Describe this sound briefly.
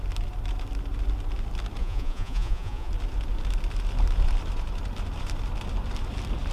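Inside a 2010 Toyota Camry on a wet highway: steady low road rumble and the hiss of tyres on wet pavement, with many small ticks of raindrops hitting the windshield.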